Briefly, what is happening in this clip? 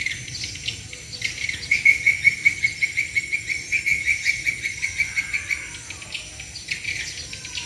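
A chorus of insects chirring in rapid pulses, with a few short bird calls now and then over a low background rumble.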